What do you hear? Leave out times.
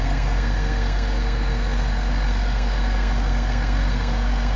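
Rough-terrain mobile crane's diesel engine running steadily through a lift.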